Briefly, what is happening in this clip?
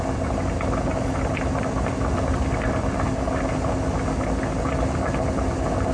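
A pot of brown rice boiling hard in water, with a steady bubbling and many small irregular pops, over a steady low hum.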